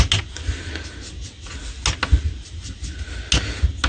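Craft ink pad and inking brush being handled on a tabletop: a quick cluster of sharp clicks at the start, single taps about two, three and a half and four seconds in, and faint brushing between them.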